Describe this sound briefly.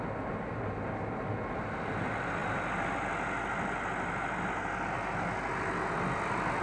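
Massey Ferguson 6150 tractor running steadily under load, pulling a working Welger AP53 conventional small-square baler, heard muffled from inside the cab.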